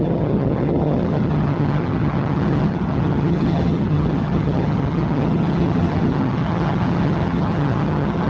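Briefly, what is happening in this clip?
Car driving, with steady road and tyre noise and wind buffeting the microphone.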